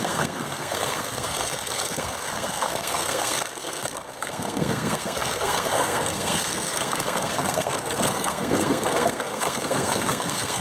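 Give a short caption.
Water rushing and splashing around a small camera sled skimming the surface, with wind on the microphone. The rush surges and drops away briefly a few times.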